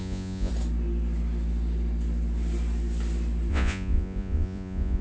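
Steady low hum of a window air conditioner running, with a couple of faint short clicks about a second in and near the end.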